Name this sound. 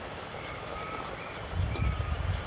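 bird, rolling pin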